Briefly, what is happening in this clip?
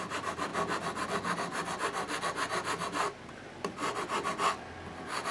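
Hand-sanding the edges of plywood: abrasive paper rubbed back and forth on the wood in quick short strokes, with a few brief pauses.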